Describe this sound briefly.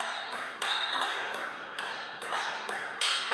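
Table tennis rallies: the celluloid ball clicking back and forth off the paddles and table in a quick, even beat, each click ringing briefly in the hall.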